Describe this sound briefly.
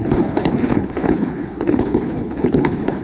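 Fireworks display bursting nonstop.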